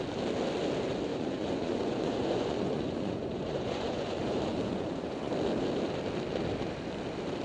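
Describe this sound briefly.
Wind rushing over the microphone of a camera mounted on a moving Yamaha FZ6-R motorcycle, mixed with road and engine noise. It swells and eases through the ride.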